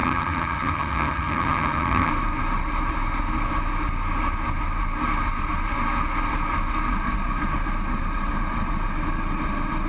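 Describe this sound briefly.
Steady rush of wind and road rumble from a road bike descending at speed, picked up by a handlebar-mounted GoPro. The sound runs evenly with no sudden events.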